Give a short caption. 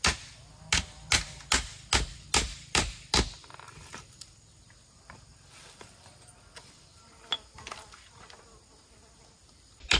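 Hammer driving nails into wooden sticks. It starts with a few single blows.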